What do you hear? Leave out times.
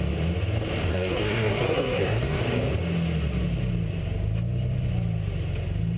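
The engine of an off-road 4x4 truck crawling slowly over a rough trail, heard through a camera mounted on its hood.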